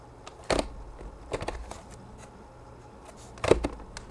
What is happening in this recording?
Sound effects > Objects / House appliances
FOLYProp-Blue Snowball Microphone, CU VHS Clamshell Case, Open, Close Nicholas Judy TDC
A VHS clamshell case opening and closing.
Blue-brand, Blue-Snowball, case, clamshell, close, foley, open, vhs